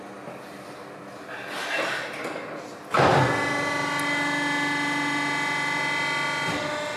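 Light handling clatter, then the electric drive of a Corghi AGT Tilt Car Mate tyre changer starts with a sudden jolt about two and a half seconds in and runs steadily with a whine, turning the clamped car wheel.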